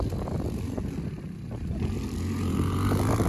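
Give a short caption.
Kawasaki KLX110 pit bikes' small single-cylinder four-stroke engines revving hard as they race past. The pitch rises and falls with the throttle through the turns.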